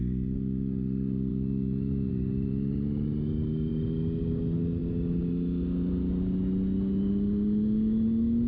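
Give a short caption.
Triumph Speed Triple's 1050 cc three-cylinder engine through an aftermarket exhaust, under way.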